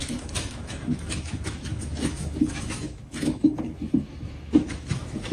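A kitchen knife sawing through pumpkin rind in short strokes, giving a string of faint, irregular crunching scrapes and small knocks, with a corgi's claws clicking on the wooden floor.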